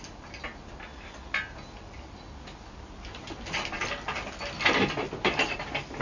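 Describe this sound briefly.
Metal clinks, knocks and scrapes as a steel engine stand's mounting head is slid onto the bracket bolted to the back of the engine.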